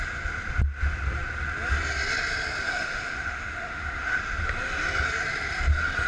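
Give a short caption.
Snowmobile engines droning steadily around a helmet-mounted camera, with wind rumbling on its microphone and faint voices.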